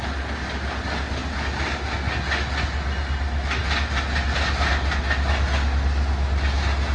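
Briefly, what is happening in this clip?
Florida East Coast Railway diesel freight locomotive approaching: a low engine rumble that slowly grows louder.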